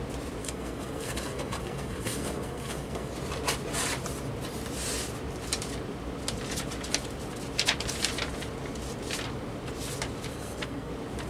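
A cardboard box being opened by hand: its flaps rustle and scrape, and a paper sheet crinkles as it is pulled out, in scattered short bursts. A steady low hum runs underneath.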